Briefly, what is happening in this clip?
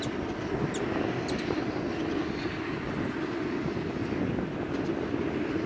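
Steady low outdoor rumble.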